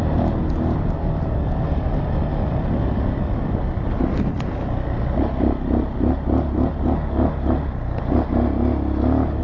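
Dirt bike engine running under way over a rough sandy trail, its note pulsing in a steady rhythm from about five and a half seconds in.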